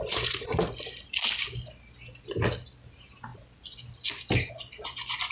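Pink slime being squeezed, folded and stretched by hand, giving irregular wet squishing and crackling sounds.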